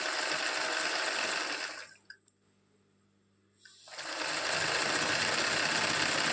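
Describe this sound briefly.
Sewing machine running fast for free-motion embroidery, satin-stitching petal shapes in thread.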